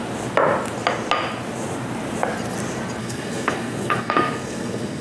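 Wooden rolling pin rolling out pizza dough on a countertop, with about seven sharp knocks and clacks at irregular intervals as the pin is worked back and forth.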